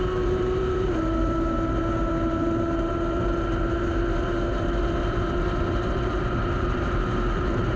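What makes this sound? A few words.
race car engine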